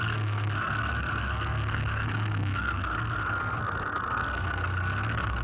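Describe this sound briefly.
Land Rover engine running steadily at low revs, loud and unchanging.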